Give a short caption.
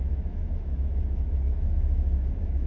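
Several LiuGong single-drum road rollers driving slowly forward in a line: their diesel engines and steel drums on the gravel road base make a steady, deep rumble.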